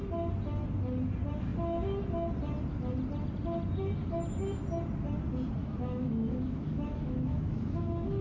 Leikkikenttä Brahe, Porvoonkatu, Helsinki, Suomi - playground saxophone
Saxophone player at the children´s playground.
Helsingfors, Finland, 21 June 2015